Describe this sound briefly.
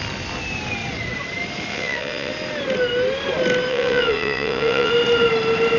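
Twin electric motors of a 1/6-scale P-38 Lightning model aircraft spinning its propellers as it taxis on grass.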